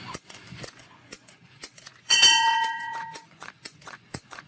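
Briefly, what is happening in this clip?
Metal-on-metal impacts from a gear puller working on a motorcycle flywheel under a gas torch.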